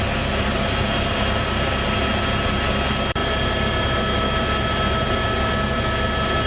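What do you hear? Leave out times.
Helicopter engine and rotor heard from inside the cabin in flight: a loud, steady drone with several steady high whining tones over it.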